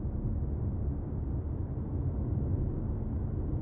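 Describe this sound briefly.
Steady low road and engine rumble of a 2022 Jeep Compass Latitude being driven, with its 2.4-litre four-cylinder, heard from inside the cabin.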